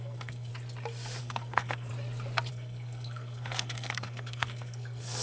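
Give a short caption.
Aquarium filter running: a steady low hum with water trickling and dripping into the tank, and scattered small drips and clicks.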